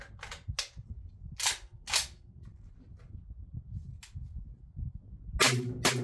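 Tokarev TT12 semi-automatic 12-gauge shotgun firing a string of shots. There are two loud shots about half a second apart near the two-second mark, then a faster run of loud shots near the end as the gun cycles the lighter loads.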